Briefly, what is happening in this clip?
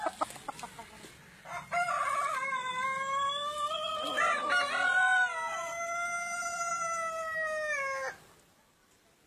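Long-tailed roosters crowing, four crows in all.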